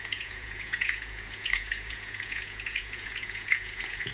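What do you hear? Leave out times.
Chicken seekh kebabs shallow-frying in hot oil in a non-stick pan: a steady sizzle with scattered pops and crackles over a low steady hum.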